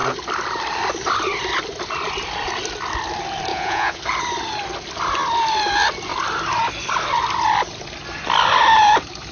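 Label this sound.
parrot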